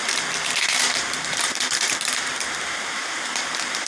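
Shiny plastic-foil wrapper of a Topps Chrome baseball card pack crinkling and crackling as it is torn open by hand, busiest in the first two seconds, then lighter rustling as the cards are pulled out.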